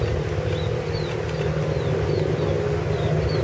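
Distant ATR turboprop airliner's engines and propellers droning steadily on the runway. Short high falling chirps repeat every half second or so above the drone.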